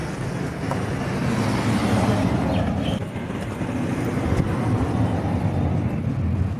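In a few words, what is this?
car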